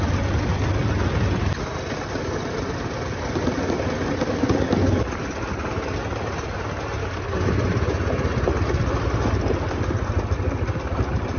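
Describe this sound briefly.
ATV (quad bike) engine running under way on a gravel road, a steady low drone with tyre noise.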